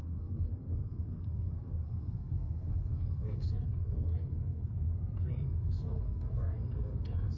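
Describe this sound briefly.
Road noise inside a moving car's cabin: a steady low rumble of tyres and engine, with scattered faint clicks and knocks.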